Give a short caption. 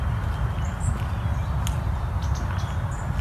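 Songbirds chirping and calling in short scattered notes over a steady low rumble, with a few light clicks.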